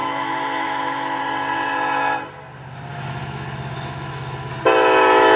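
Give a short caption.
Diesel freight locomotives of an eight-unit lashup, led by an EMD SD70ACe, drone steadily on approach while the lead unit's air horn sounds three blasts.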